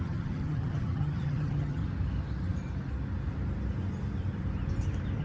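Steady low outdoor rumble with no distinct events, plus faint high chirps about four and a half seconds in.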